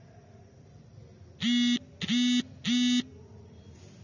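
Three loud, buzzy horn-like blasts, each about half a second long and each starting with a quick upward swoop in pitch.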